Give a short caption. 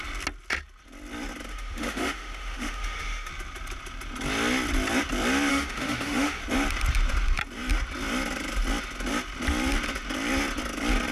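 Off-road dirt-bike engine heard up close from the bike, revving up and down as the throttle is worked over rough trail, with clatter and scraping.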